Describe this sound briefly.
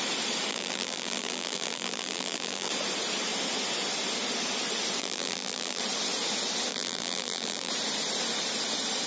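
A small waterfall and stream rushing steadily over rocks: an even, continuous water noise.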